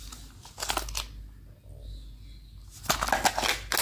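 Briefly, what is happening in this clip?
Handling noise from a fabric sling bag: nylon rustling and a zipper being worked, with clicks from a clear plastic lure box being handled, in irregular bursts with a few short pauses.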